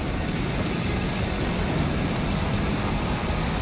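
Motorcycle engine running hard at a steady pitch on a track lap, heard from an onboard camera under heavy rushing wind noise.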